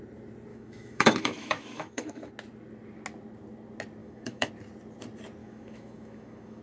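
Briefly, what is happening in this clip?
A metal fork clinking and knocking against a cup and bowl while egg yolk batter is mixed and moved.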